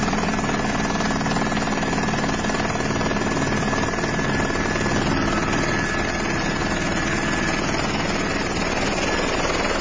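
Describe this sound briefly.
Helicopter engine and rotor noise heard from inside the cabin in flight: a loud, steady drone with a thin high whine held over it.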